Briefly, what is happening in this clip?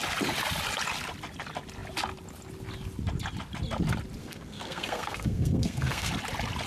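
Footsteps splashing and sloshing through shallow muddy water, coming as an irregular series of wet splashes with a few heavier thuds.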